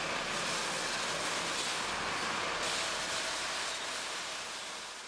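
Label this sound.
traffic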